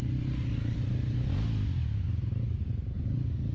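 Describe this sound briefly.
Motorcycle engine running steadily at low trail speed, heard from on the bike.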